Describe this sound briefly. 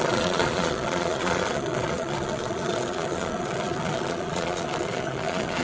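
Brother continuous rover carding machine running steadily, its wire-covered carding drums, rollers and chain drives turning as Romney wool is carded. A constant mechanical hum with several steady tones throughout.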